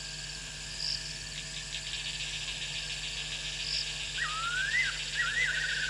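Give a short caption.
Fiery-necked nightjar calling.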